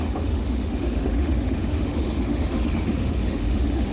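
Steady low rumble of a freight train on the rails, even throughout with no distinct beat of wheels.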